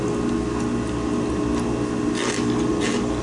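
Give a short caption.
Someone eating pozole with a metal spoon from a ceramic bowl: a few soft clicks and eating noises.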